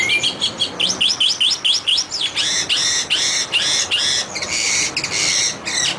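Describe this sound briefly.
Northern mockingbird singing: long runs of rapid repeated high notes, broken by short chirps and quick rising and falling whistles.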